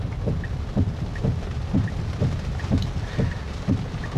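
Tesla Model Y turn-signal indicator ticking in the cabin, about two clicks a second, over a steady hiss of rain on the car.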